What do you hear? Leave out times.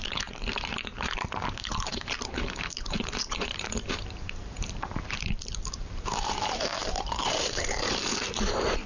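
Crunching and chewing of a breaded, deep-fried ball with a crisp coating, a dense, irregular crackle that goes on with only a couple of short pauses.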